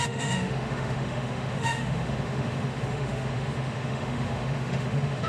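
A steady low mechanical hum, with short high pings: two in quick succession near the start and one about one and a half seconds in.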